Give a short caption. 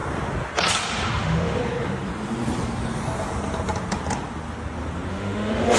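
Several BMW M4 coupés with their twin-turbo straight-six engines and exhausts, together with other cars, driving through a road tunnel.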